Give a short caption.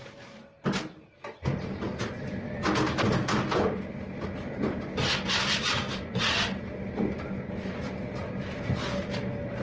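Steel drywall knife scraping joint compound across plasterboard joints in many short, sharp strokes.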